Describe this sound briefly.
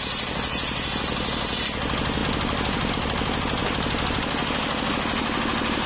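Belt-driven table circular saw ripping a sengon log into boards.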